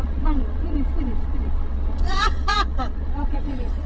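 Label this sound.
car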